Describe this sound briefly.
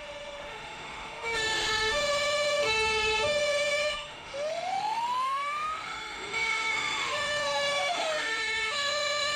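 Fire engines' two-tone sirens (German Martinshorn) sounding together as the trucks drive past.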